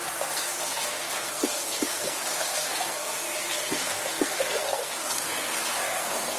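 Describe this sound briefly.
A shower running: an even hiss of spraying water with scattered small drips and taps.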